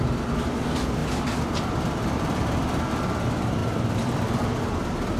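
Steady mechanical drone with a low rumble, like nearby machinery, with a few short clicks or scrapes between a half and one and a half seconds in.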